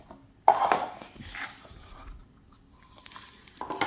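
A cardboard tarot deck box and its booklet being handled and set down on a table: a sharp knock just under a second in, a softer one shortly after, and light taps and rustles near the end.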